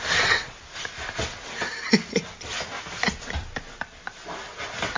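A cat's claws catching and scraping on fabric sofa upholstery as it hangs on and slides down, with scattered small clicks and rustles. A couple of short vocal sounds come about two seconds in.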